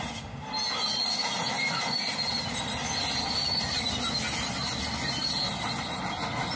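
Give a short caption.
Crawler bulldozer at work on rock fill: steel tracks squealing and clanking over its running diesel engine.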